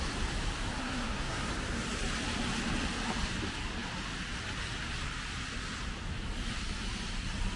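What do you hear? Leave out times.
Road traffic on a rain-soaked street: tyres hissing on wet asphalt over the running of car engines.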